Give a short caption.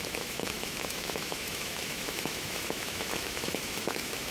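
Steady rain falling on a surface, a constant hiss with many individual drops ticking at irregular intervals.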